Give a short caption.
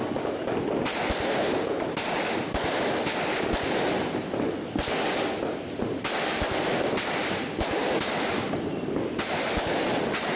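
Fireworks going off nonstop and close by: a dense, loud barrage of bangs and crackling from aerial bursts, with no gap.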